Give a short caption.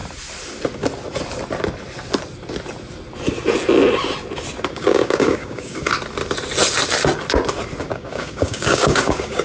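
Packaging of a boxed pancake mix being torn open and crinkled by hand, in quiet, irregular rustles and crackles with scattered sharp clicks.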